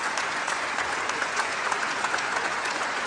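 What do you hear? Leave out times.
Large audience applauding.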